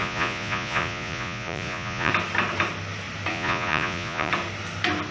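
Wooden spoon stirring sliced onions frying in oil in an aluminium pressure cooker, with repeated scrapes and knocks against the pot over a steady sizzle. The onions are softening toward translucent.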